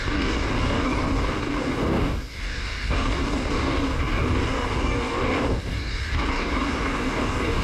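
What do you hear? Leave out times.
Mountain bike running down a dirt bike-park trail: steady wind on the microphone and tyre rumble, broken by several brief lulls.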